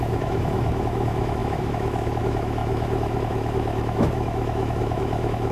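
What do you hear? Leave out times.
2014 Chevrolet SS's 6.2-litre V8 idling steadily through its exhaust.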